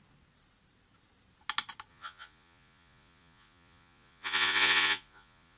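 Hand-turned painting turntable rattling in quick clicks as it is rotated: a brief rattle about two seconds in, then a longer, louder run of very rapid, even clicks about four and a half seconds in.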